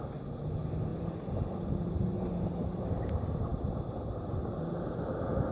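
Wind rumbling on the microphone, with the steady hum of a vehicle engine underneath, from the pickup truck driving across the icy lot.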